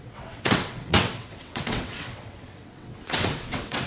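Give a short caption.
Household knocks and clatter: several separate thumps and clacks at irregular intervals.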